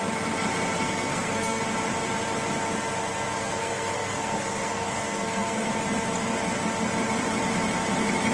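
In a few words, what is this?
lathe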